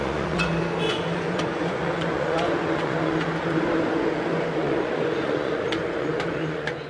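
An engine running steadily with an even hum, fading out near the end.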